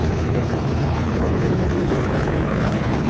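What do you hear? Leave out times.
Several motocross bikes idling together at a supercross starting gate, loud and close to the camera, with repeated throttle blips.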